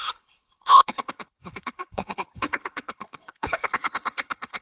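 A baby's crying ends in a short sob. About a second in, a long run of quick, pulsing laughter starts, typical of a baby laughing.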